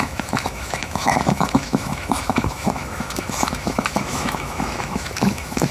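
A small dog licking a person's face close to the microphone: a quick, irregular run of wet licks and tongue smacks. The loudest smack comes about a second in.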